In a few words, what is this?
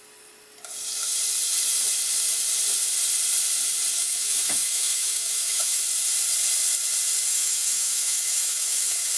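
frying bacon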